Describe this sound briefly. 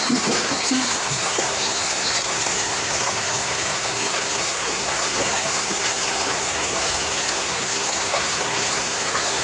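Shallow stream running over rocks: a steady rush and trickle of water.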